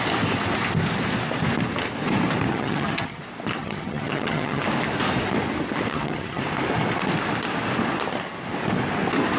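Many fireworks and firecrackers going off at once across a city: irregular sharp bangs, some louder than others, over a continuous crackling din of overlapping explosions.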